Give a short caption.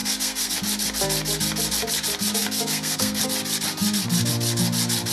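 240-grit sandpaper rubbed by hand in quick, even back-and-forth strokes over the metal surround of a spirit level's glass vial, with light pressure so as not to break the vial.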